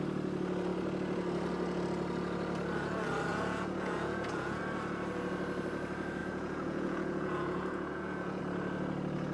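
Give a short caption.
Kubota B2261 compact tractor's three-cylinder diesel engine running steadily under load as the front loader works a stump-ripping implement through the roots.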